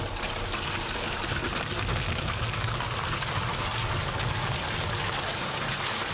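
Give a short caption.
Dirty wastewater gushing out of an open cleanout on a drain pipe and splashing into a plastic tub, steady throughout, over the low hum of a drain-cleaning machine turning its spiral cable. It is backed-up sewage draining out of the line as the spiral opens the blockage.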